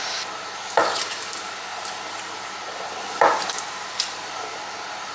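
Kitchen knife cutting a block of soft chickpea tofu into cubes and knocking down on a wooden cutting board: two clear knocks about two and a half seconds apart, with a few faint taps between.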